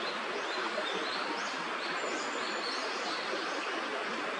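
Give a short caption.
Steady rush of stream water.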